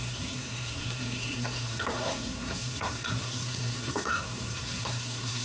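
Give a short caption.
Chicken pieces frying with onion and garlic in olive oil in a pot, sizzling steadily while a wooden spoon stirs them and knocks against the pot now and then in irregular clicks. A steady low hum runs underneath.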